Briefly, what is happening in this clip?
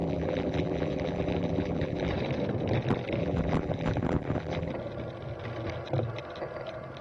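Cyclocross bike being ridden over rough ground: a steady rush of tyre and riding noise.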